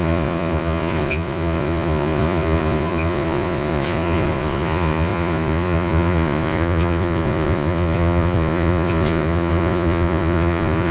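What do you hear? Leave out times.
Keihan 600 series electric train heard from on board: a steady rumble with several unchanging hum tones and a few faint clicks.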